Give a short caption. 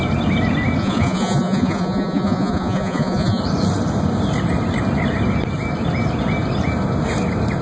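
Outdoor ambience: a steady background hiss with small birds chirping now and then, and a few sharp clicks.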